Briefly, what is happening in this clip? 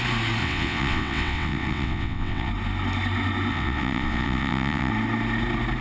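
Spec Racer Ford's four-cylinder race engine heard from on board at racing speed.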